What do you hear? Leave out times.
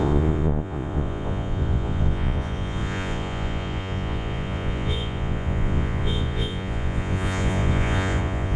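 Steady engine and wind noise from riding a motorcycle on a road.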